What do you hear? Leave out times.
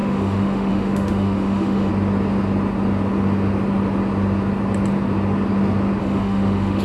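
A steady machine hum with a faint low throb pulsing underneath it, and four faint sharp clicks spread through it.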